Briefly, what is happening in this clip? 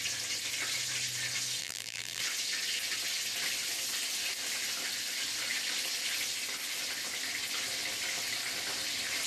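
Pieces of mackerel frying in hot oil in a wok.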